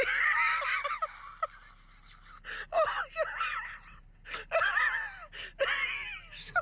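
A person close by laughing hard under their breath: high-pitched, wheezing squeals and gasps for air in short bursts, with a quieter gap about one and a half seconds in.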